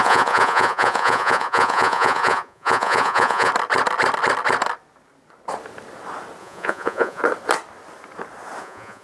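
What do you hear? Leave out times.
Airsoft rifle firing on full auto in three long bursts, a rapid, even clatter of shots.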